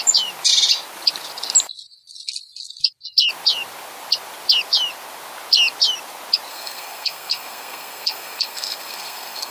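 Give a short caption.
Bearded reedlings calling.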